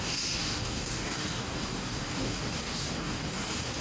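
Steady low rumble of background room noise, with a brief soft hiss about half a second in.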